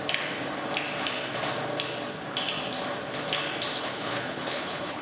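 Wet sucking and slurping of a vampire drinking blood from a bite in the neck, in short repeated wet sounds about twice a second, over a low steady hum.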